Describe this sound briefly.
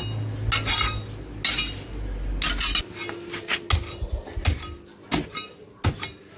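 Metal garden hoe chopping into soil and clearing weeds.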